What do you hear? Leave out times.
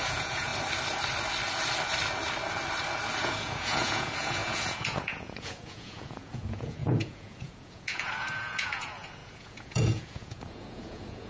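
Battery-powered handheld milk frother: a few brief whining runs of its small motor.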